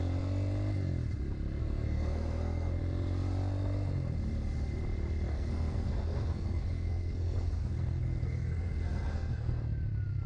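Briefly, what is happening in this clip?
Motorcycle engine running steadily under way, with road noise.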